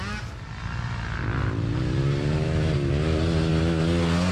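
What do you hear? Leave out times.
Mini ATV engines revving as the quads race along the trail, pitch rising and falling with the throttle.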